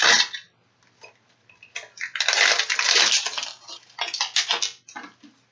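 Rustling and crinkling of a plastic wrapper being opened by hand, in several bursts with a few sharp clicks, as a heparin flush syringe is unwrapped.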